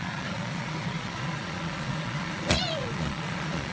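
Steady drone of the electric blower fans that keep inflatable bouncy castles inflated. About two-thirds of the way through, a sharp click comes with a short high squeal that falls in pitch.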